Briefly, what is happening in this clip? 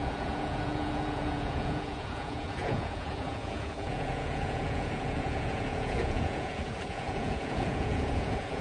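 Concrete pump truck's diesel engine running steadily at idle.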